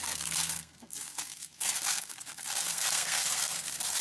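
Clear plastic packaging bags crinkling as hands handle the bagged silicone lids, with a short lull about a second in.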